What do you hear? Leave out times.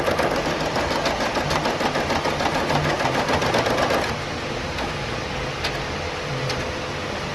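Brother 700E domestic embroidery machine stitching out lettering.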